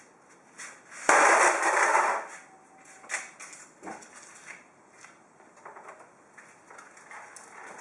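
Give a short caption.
Sony CDP-CE305 CD player's metal casing being smashed on concrete.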